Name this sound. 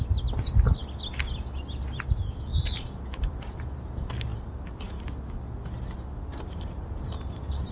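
bird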